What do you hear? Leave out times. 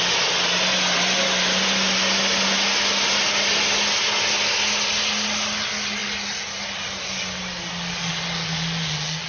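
Diesel pulling tractor's engine at full throttle under heavy load, hauling a weight-transfer sled down the track.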